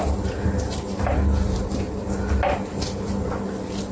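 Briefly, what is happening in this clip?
Boiled potatoes being cut into chunks with a kitchen knife over a plastic bowl.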